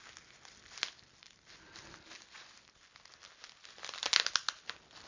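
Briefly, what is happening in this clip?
Plastic wrapping crinkling and rustling as a toy is unwrapped by hand.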